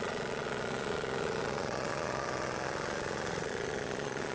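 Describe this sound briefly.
Small diesel engine of a high-pressure washer running steadily.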